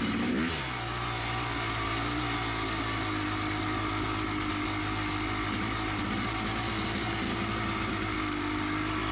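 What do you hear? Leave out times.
Kawasaki KX500's two-stroke single-cylinder engine running under way, its revs mostly steady.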